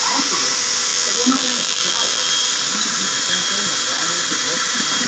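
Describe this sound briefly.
Steady hiss of air moving through the shop's open vents and fans, with faint voices murmuring in the background.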